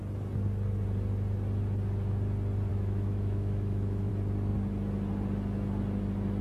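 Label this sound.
hum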